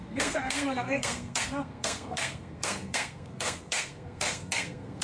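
A blacksmith's hand hammer and a striker's sledgehammer take turns beating a red-hot blade of leaf-spring steel on the anvil. The sharp metal blows come in a steady rhythm of about three a second.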